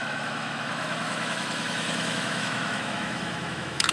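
An engine running steadily at idle, an even low hum. About four seconds in, a quick run of sharp clicks.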